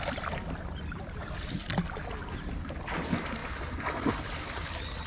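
Water splashing and lapping around a moving coracle, in short irregular splashes, with wind rumbling on the microphone.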